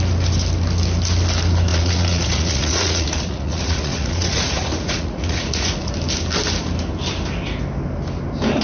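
Clear plastic packaging crinkling and rustling as it is handled and pulled off an album, a run of irregular crackles.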